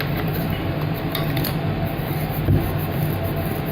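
A toddler handling a plastic cup and drinking from it: a few faint clicks and one soft low thump a little under three seconds in, over a steady low room hum.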